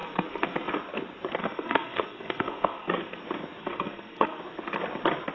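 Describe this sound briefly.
Hand-cranked cardboard automaton bird toy in motion: its crank mechanism clattering and clicking steadily.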